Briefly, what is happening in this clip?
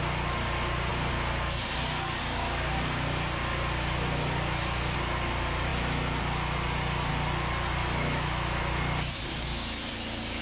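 Petrol pressure washer with a 13-horsepower engine running steadily.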